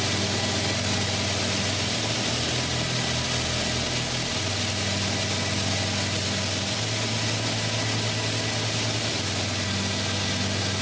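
Propeller aircraft engine droning steadily, with a steady rush of air noise over it; the low hum shifts slightly in pitch every few seconds.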